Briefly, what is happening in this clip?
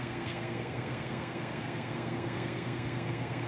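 Steady low hum and rumble from supermarket drink coolers and air handling, with a shopping cart rolling over a tiled floor and a few faint rattles.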